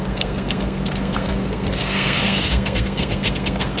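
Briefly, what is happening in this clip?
Masking tape being peeled off the edges of watercolour paper taped to a board.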